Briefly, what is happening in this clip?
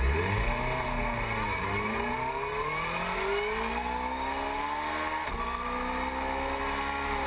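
Sport motorcycle engine heard from a tail-mounted camera as the bike pulls away from a standstill.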